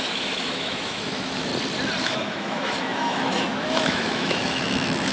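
Steady outdoor rushing noise with a low steady hum, like distant traffic or machinery, and faint distant voices from the practice field.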